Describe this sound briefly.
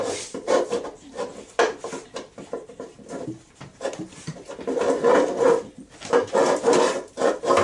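Two beagles at their food: irregular scraping, rubbing and sniffing, in clusters.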